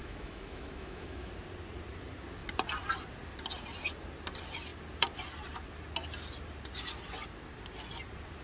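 A utensil scraping and clicking in a pan of eggs cooking over campfire coals: a run of short scrapes and clicks starting about two and a half seconds in, the sharpest about halfway through, over a steady low rumble.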